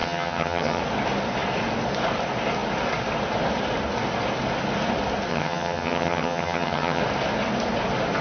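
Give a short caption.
Steady rain falling on a campervan, heard from inside: an even, unbroken hiss of rain.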